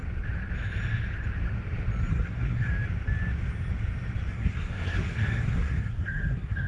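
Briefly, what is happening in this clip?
Paragliding variometer beeping in quick repeated pulses.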